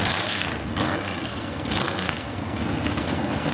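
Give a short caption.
Drag-racing engines idling loudly at the starting line, a steady heavy engine sound from the red Ranchero-style drag pickup and the car in the next lane as they wait to stage.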